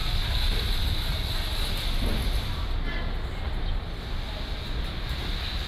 西門市場, 台南市東區 - Old market
Old market, Is being renovated, Walking in the traditional market, A small number of stores in business
Tainan City, Taiwan, February 2017